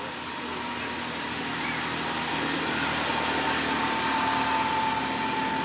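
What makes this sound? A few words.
motor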